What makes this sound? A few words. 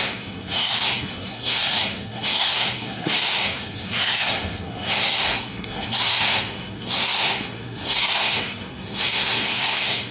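dog brush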